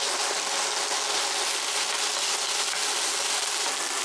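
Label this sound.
frying pan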